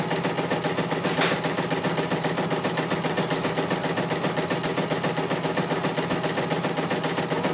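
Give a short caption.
CNY E900 embroidery machine stitching a design, its needle striking in a fast, even, unbroken rhythm.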